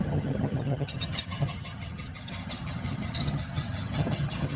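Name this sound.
lathe chuck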